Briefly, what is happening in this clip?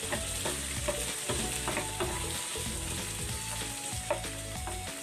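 Button mushrooms and garlic sizzling in hot oil in a nonstick frying pan, stirred with a wooden spatula that scrapes and taps against the pan now and then.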